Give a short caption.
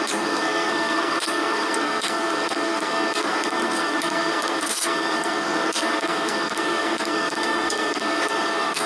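Metalworking on stainless steel: several short bursts of a power tool.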